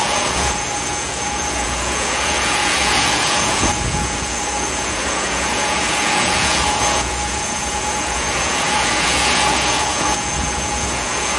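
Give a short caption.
A bank of electric fans blowing and the motor-driven test rotors spinning at about 3600 rpm. The sound is a steady whir and rush of air with a constant high-pitched hum over it.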